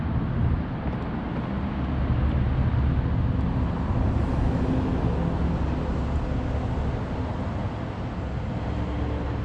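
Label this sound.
background rumble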